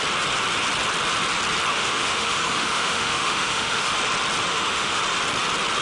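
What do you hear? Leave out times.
Turbojet engine of a TMS-65 decontamination truck blasting out a plume of spray: a loud, steady, hissing rush that keeps on without a break.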